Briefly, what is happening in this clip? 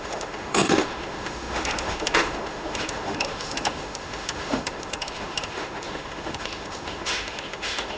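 Metal hand-tool work on a car battery: a T-handle socket wrench and the battery's terminal clamps and hold-down clicking and clinking as they are undone.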